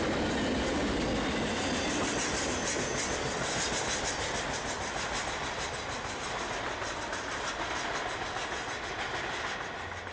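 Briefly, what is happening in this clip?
Intermodal freight train's double-stack well cars rolling past close by.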